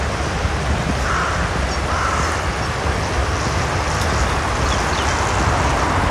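Steady outdoor ambience along a river: a broad rush like flowing water under a low rumble, with two faint short calls about a second and two seconds in.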